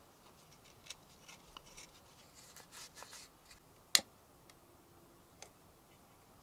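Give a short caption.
Knife whittling a wooden stick: quiet, short scraping cuts taking shavings off, one after another.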